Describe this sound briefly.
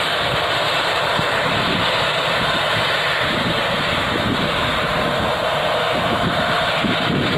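Jet engines of an Airbus A320 airliner running at taxi power as it turns and lines up on the runway: a steady low hum under a broad rushing noise.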